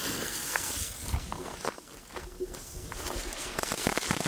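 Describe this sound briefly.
Two Broeckhoff Titanium Thunder crackling ground fountains going off. A hiss as they catch.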